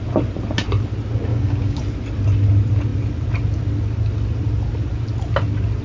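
Close-miked chewing of crispy fried chicken, with a few sharp crunchy clicks, the loudest under half a second in, over a steady low hum.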